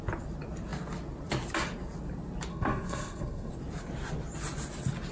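Light handling noise of plastic motor parts: the crankshaft of a Suncast Aquawinder hose reel's hydraulic motor being fitted into its plastic piston assembly, with a few light clicks and faint rubbing.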